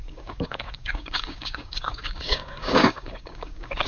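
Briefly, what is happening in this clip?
Close-miked wet chewing and mouth smacking of soft, fatty braised jiguanyou (pork intestinal fat), with a few louder slurps or sucks scattered through.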